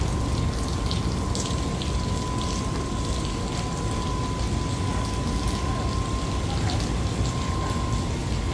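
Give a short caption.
Water sloshing and splashing with small scattered drips, over a steady low rumble. A faint steady high tone sits underneath.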